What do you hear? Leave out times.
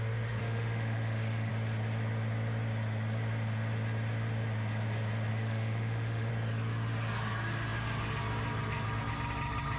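1996 SeaDoo GSX's two-stroke engine idling steadily, out of the water, while its VTS trim is tested.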